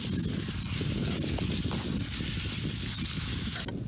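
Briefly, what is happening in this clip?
Minced pork sizzling as it fries in hot oil in a steel wok, stirred with a metal spatula.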